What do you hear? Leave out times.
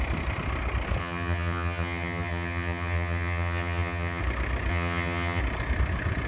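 McCormick International B275 tractor's four-cylinder diesel engine running steadily under load as it pulls a mounted plough.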